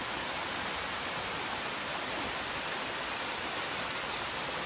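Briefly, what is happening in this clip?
Steady rushing hiss of a waterfall, falling water spread evenly across all pitches.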